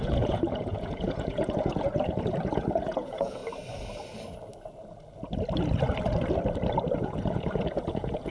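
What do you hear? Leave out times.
Scuba diver breathing through a regulator, heard underwater.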